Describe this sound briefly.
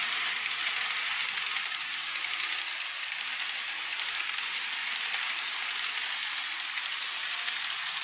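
KATO N-gauge E233 series model train running along its track: a steady, high-pitched rattling hiss of the small wheels and motor.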